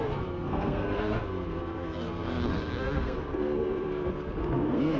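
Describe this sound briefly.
Motocross bikes racing on the track, their engines revving up and dropping back repeatedly as they accelerate and shift, with wind buffeting the microphone.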